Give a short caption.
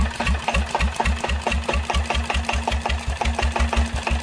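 Deutz MAH711 single-cylinder diesel engine of a custom motorcycle catching after hand-cranking.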